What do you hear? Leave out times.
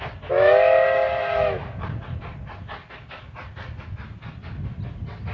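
Two K-36 2-8-2 steam locomotives double-heading a passenger train, their exhaust chuffing in a fast, even beat over a low rumble.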